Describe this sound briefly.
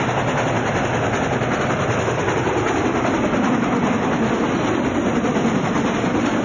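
Steam locomotives working a train: a steady hiss and chuff of steam exhaust.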